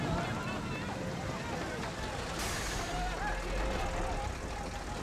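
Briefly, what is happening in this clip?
Cargo trucks running with a low engine rumble, under a babble of many overlapping men's voices calling to each other.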